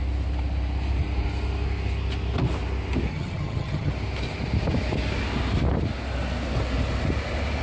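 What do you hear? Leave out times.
2011 Chrysler Town & Country's 3.6-litre V6 idling in neutral.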